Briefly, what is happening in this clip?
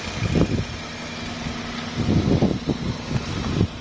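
Honda Acty truck's small three-cylinder engine idling steadily, with occasional short low thumps and rumbles over it.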